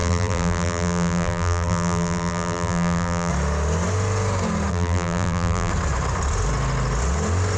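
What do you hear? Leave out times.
Pettibone PM245 wheel loader's engine running as the loader drives forward and back.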